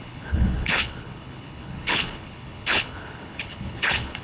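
Aerosol spray paint can hissing in four short bursts, about a second apart, as quick touch-up passes of paint.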